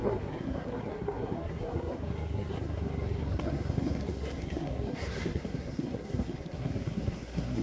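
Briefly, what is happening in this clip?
Wind rushing over a phone microphone on a moving Yamaha scooter, over the scooter's engine and the noise of surrounding traffic.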